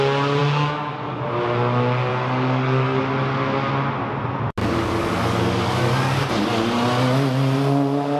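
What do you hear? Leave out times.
Rally cars, a Mitsubishi Lancer Evolution among them, accelerate past one after another, their engine pitch climbing and dropping again and again.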